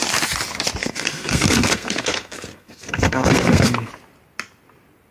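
Rustling and crinkling noise, louder twice, that stops about four seconds in, followed by one short click.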